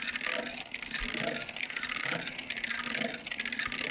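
Hand-cranked timber-framing boring machine driving an auger bit down through timber to bore a peg hole: dense clicking of the gearing and bit cutting into the wood, swelling and fading about once a second with the turns of the crank.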